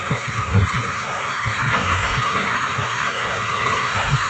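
Rain falling, a steady hiss heard from inside a vehicle, with scattered soft low thuds.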